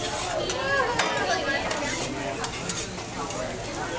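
Fried rice sizzling on a hibachi griddle while the chef works it with metal spatulas. The spatulas scrape and click repeatedly against the steel plate.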